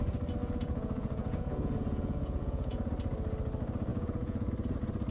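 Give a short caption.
KTM 690 Enduro R's big single-cylinder four-stroke engine running steadily while the bike is ridden along a dirt trail, its firing pulses even.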